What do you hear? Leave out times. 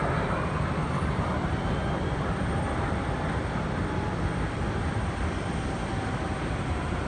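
Narrowbody twin-engine jet airliner's engines heard from afar as it rolls out on the runway after landing.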